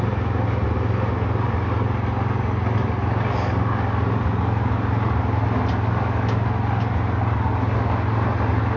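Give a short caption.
An engine running steadily with an even, low drone.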